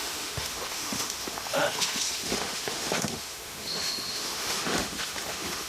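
Footsteps on a dirt forest path, an uneven series of scuffing steps about two a second.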